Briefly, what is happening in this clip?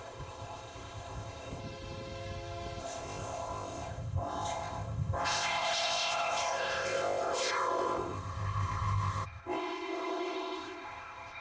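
Union Pacific GE AC4400CW locomotives sounding Nathan K3-family multi-chime air horns in a series of long blasts over the low rumble of an approaching freight train.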